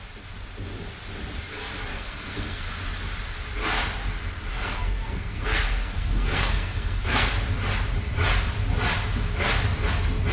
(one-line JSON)
{"title": "Grodzisk Wlkp, Kolejowa, Grodzisk Wielkopolski, Polska - Ol49-59 steam train.", "date": "2019-12-29 17:30:00", "description": "Ol49-59 steam train from Grodzisk Wielkopolski to Wolsztyn leaving the platform.", "latitude": "52.23", "longitude": "16.36", "altitude": "86", "timezone": "Europe/Warsaw"}